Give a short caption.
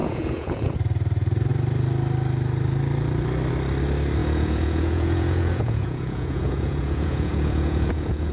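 Small Honda motorcycle running on the road, with a loud low rumble of wind on the microphone that swells and eases throughout.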